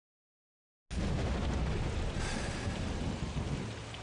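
Silence, then about a second in heavy rain and a deep rumble of thunder start together, loudest at the start and slowly easing.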